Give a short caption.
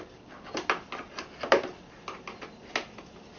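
Irregular sharp plastic clicks and snaps as a screwdriver pries at the plastic clips holding the front grille into a removed 2003 Honda Civic front bumper cover, with several louder snaps among many small clicks.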